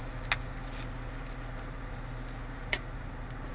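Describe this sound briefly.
Light handling noise of a paper mask being lifted and held to the face.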